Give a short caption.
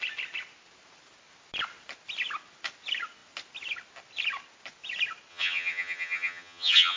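Pet budgerigars chattering and warbling.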